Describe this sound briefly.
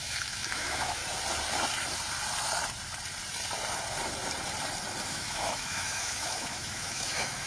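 A water fountain jet spraying and falling onto wet ground, a steady hiss of splashing water.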